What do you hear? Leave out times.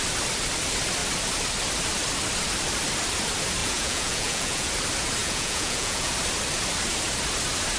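Pink noise.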